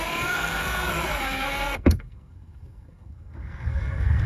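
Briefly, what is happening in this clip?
Cordless drill/driver driving two-inch star-head screws through a cedar shutter board into the house wall.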